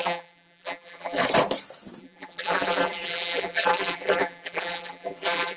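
Cards and a plastic box insert being handled inside a board-game box: a string of irregular light clicks and taps, with a longer scraping rustle about two and a half seconds in as a large card is slid out.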